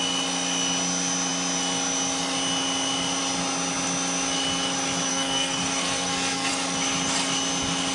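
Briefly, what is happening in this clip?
Electric motor of drain-clearing equipment working a clogged sink drain line.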